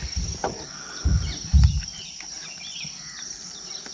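Steady high-pitched insect drone from the forest, with a few faint bird chirps and two low thumps between one and two seconds in.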